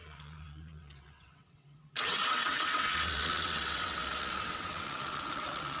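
Mitsubishi T120SS fuel-injected engine being started: a low hum at first, then it catches suddenly about two seconds in and keeps running steadily.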